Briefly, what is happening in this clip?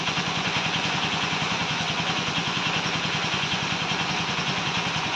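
Pressure washer running steadily: a motor drone with rapid, even pulsing under the hiss of the water jet.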